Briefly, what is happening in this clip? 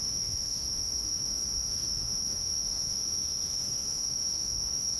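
Crickets trilling in one steady, high, unbroken tone.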